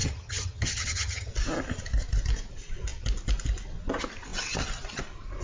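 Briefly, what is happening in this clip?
Patterned card pockets on a papercraft box being pressed down and smoothed by hand: paper rubbing and rustling with many light irregular taps and clicks on the cutting mat.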